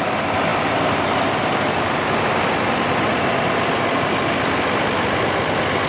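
Vintage farm tractor engines running steadily as a John Deere 4020 and an International Farmall 656 drive past in line.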